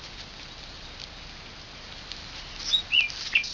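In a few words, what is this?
songbird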